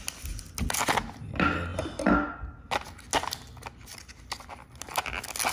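Pen tip scraping and poking at the card backing of a coin-cell battery blister pack, then fingers tearing and crinkling the paper and plastic. Scattered irregular clicks and taps.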